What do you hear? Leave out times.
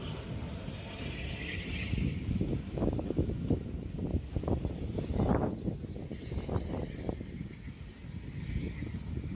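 Bulleid light pacific steam locomotive 34070 approaching and passing with its train of coaches, heard through heavy wind buffeting on the microphone.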